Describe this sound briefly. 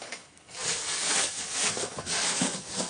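Bubble wrap and plastic packing crinkling and rustling as the packed box is rummaged through.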